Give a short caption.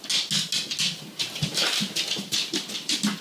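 Dog's claws clicking and tapping on a tiled floor as a Labrador walks.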